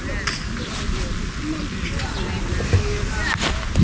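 Park golf club striking the ball on a tee shot: one sharp click about three and a half seconds in.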